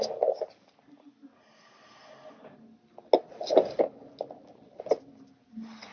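Breaths and puffs of air blown through a drinking straw to spread wet acrylic pour paint, with a few short soft clicks between the breaths.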